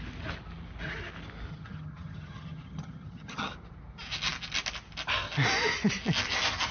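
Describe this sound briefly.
A man breathing hard under strain during a slow bar exercise.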